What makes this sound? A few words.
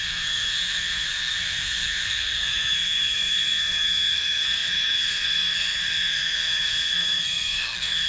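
grinder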